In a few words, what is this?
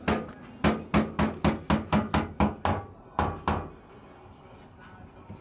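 hammer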